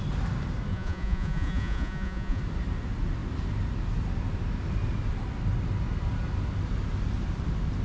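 Steady low rumble of outdoor background noise with no distinct events, and a faint high tone about one and a half seconds in.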